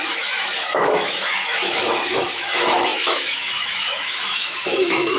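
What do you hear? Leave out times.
Metal spatula stirring and scraping chilli cauliflower in a black kadai.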